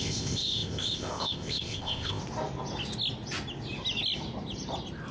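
Chicken chicks peeping in short, high peeps, about two or three a second, with the loudest peep about four seconds in.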